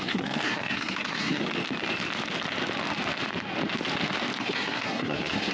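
Many fireworks and firecrackers going off at once across a city, countless sharp pops and bangs overlapping into a continuous crackle with no pause.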